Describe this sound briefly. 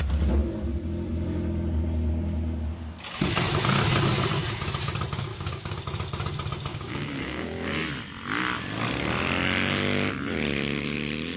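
Motorcycle engines in a string of short clips that cut from one bike to the next: running and revving.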